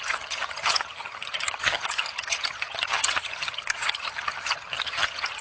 Lihuania, Utena, man-made waterfall(hydrophone recording)
heres artificial waterfall near man made dam...hydrophone at 1 meter depth
8 October 2010, 14:40